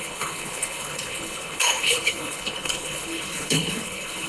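Metal kitchenware clinking and knocking a few times, with the two loudest hits just under two seconds in and near the end.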